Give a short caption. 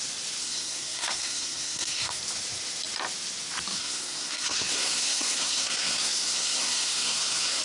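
A knife cutting tomatoes on a wooden board, heard as a series of sharp knocks.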